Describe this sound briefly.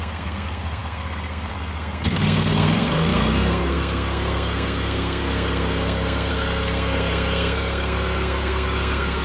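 Norwood HD36 portable bandsaw mill's gas engine running steadily at idle, with a few sharp knocks as the log is set on the bed.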